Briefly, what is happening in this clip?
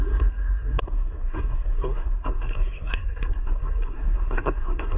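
Wind buffeting the microphone of a handlebar-mounted camera on a moving bike.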